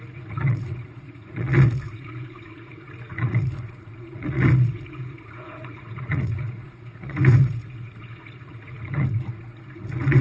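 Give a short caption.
Quad sculling boat under way.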